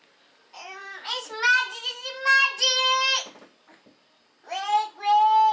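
A young child singing in a high voice: one longer phrase of held, drawn-out notes, a short pause, then a second, shorter phrase near the end.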